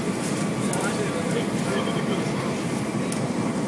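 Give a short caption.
Steady cabin noise inside an Airbus A320 on descent: the roar of airflow and engines, with a faint steady tone above it. Passengers' voices murmur in the background.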